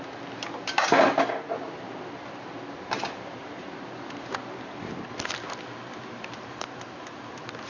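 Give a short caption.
Scattered light clicks and metallic clinks of a hose clamp, rubber intake coupler and screwdriver being handled on a truck's throttle body.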